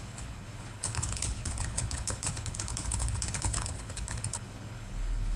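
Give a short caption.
Typing on a computer keyboard.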